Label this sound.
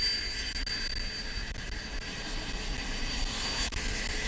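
jet engine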